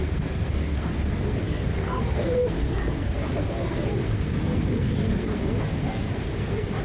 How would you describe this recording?
recorder in the rain, someone plays an accordion, the city, the country & me: september 4, 2010